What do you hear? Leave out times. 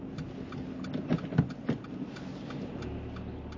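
Car engine and tyre noise heard from inside the cabin of a manual car driving at low speed on a residential road.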